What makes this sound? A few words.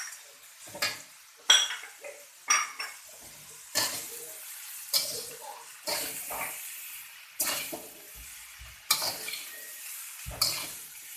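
wok spatula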